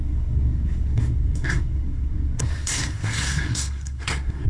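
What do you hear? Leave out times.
Small plastic clicks and taps as a hotend fan is handled and screwed onto a 3D printer's hotend, with a brief rustle and two dull knocks.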